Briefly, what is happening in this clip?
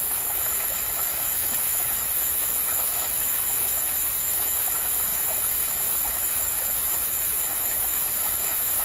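A steady, high-pitched hiss with a thin whistling tone inside it, over a faint low hum.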